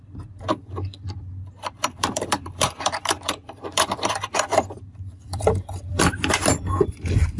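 Irregular metallic clicks and rattles as a small padlock is unlocked with a key and worked out of a steel door hasp, followed by louder knocks as the old sliding door bolt is drawn back and the wooden door opens.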